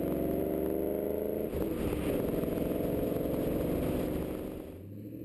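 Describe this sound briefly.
Ford Mustang GT's 5.0-litre V8 through a Roush aftermarket exhaust.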